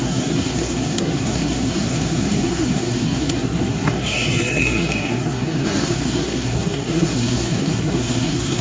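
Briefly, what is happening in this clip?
Airbrush hissing in short, repeated trigger bursts as it sprays red paint onto a small plastic model part, over a steady machine hum.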